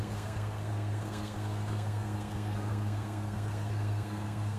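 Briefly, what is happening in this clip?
A steady low hum with a deep, unchanging pitch.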